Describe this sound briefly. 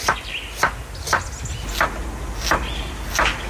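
Knife chopping food on a cutting board.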